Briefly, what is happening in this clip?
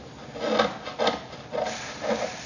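Bench chisel paring the floor of a butt-hinge mortise in northern white pine by hand.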